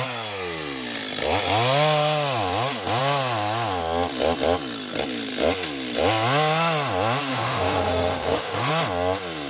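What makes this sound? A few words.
chainsaw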